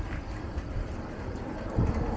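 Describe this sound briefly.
Street ambience heard while walking along a narrow shopping street.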